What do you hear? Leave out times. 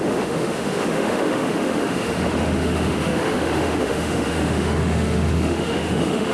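Superdong IX high-speed passenger ferry's engines droning steadily as it passes close by, a deep hum under a broad rumble, with a faint high whine on top.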